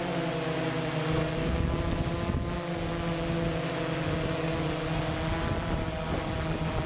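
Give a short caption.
DJI Phantom FC40 quadcopter's motors and propellers whining in flight, heard from the onboard camera, several tones drifting up and down in pitch together as the drone manoeuvres.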